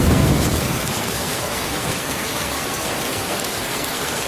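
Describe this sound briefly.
Steady hiss of rain.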